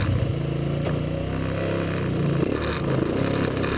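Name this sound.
quad bike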